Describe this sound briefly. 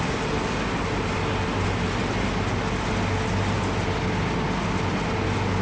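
Steady machinery noise of a cherry processing line, conveyor belts and their motors running, with a steady hum under it.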